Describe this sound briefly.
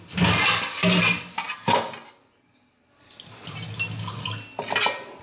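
Stainless-steel bowls and a colander being scrubbed with a sponge and clattered in a steel kitchen sink.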